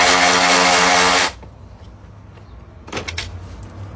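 Cordless ratchet running steadily with a whine, spinning out a 10 mm bolt on the grille assembly; it stops abruptly about one and a half seconds in. A few faint clicks follow near the end.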